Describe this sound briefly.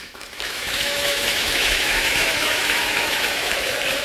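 A large group of children applauding together.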